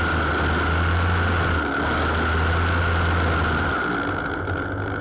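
Gas-powered string trimmer (weed eater) engine running steadily at speed, heard up close from a camera mounted on its shaft. It eases off slightly about four seconds in.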